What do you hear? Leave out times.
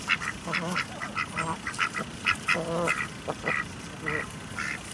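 Flock of domestic ducks quacking.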